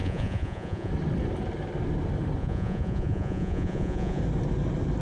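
Steady low wind rumble on the microphone of a handlebar camera while riding along on an electric wheelchair bike attachment, with the ride's road noise under it.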